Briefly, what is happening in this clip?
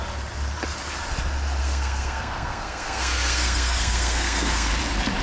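Wind buffeting the microphone in a low rumble.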